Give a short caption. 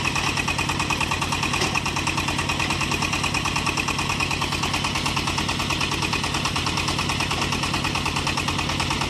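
Engine of a small portable water well drilling rig running steadily under load as it drives the drill, with a rapid, even firing beat.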